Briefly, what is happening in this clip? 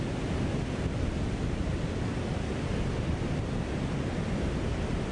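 Steady rushing of river water over falls and rapids, an even roar with no breaks.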